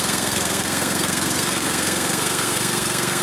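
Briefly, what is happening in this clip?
Engine of a moving vehicle running steadily while driving.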